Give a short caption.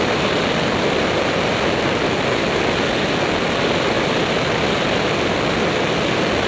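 Steady rushing airflow and engine noise of a light propeller aircraft in level flight, an even roar with no distinct engine tone and no change in level.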